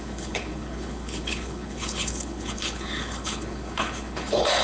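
Fresh basil and thyme being cut up on a cutting board: faint, irregular small clicks and taps, with a sharper click about four seconds in and a brief rustle right after.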